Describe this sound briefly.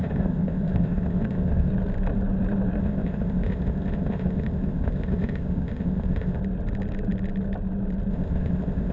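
Bicycle riding noise: a steady rumble of tyres rolling on the road with wind on the microphone, and scattered clicks and rattles.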